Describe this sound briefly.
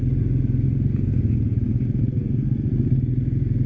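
ATV engine running steadily under way on a dirt trail, its pitch shifting up and down a little as the throttle changes.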